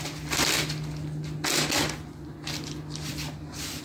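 Baking paper rustling and crinkling as a sheet of ready-rolled puff pastry is unrolled and smoothed flat by hand, in a few short bursts, over a steady low hum.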